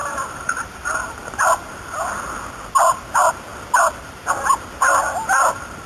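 Hunting beagles barking and yelping in short, repeated cries, about one or two a second.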